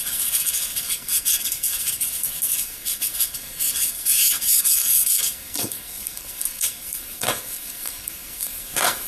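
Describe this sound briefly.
Marker tip rubbing over paper in quick, short back-and-forth strokes while colouring, in runs with pauses. A few sharp clicks break in.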